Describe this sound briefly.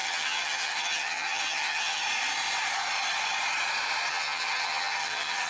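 Mini hair dryer running on its low setting: an even airy hiss with no break or change.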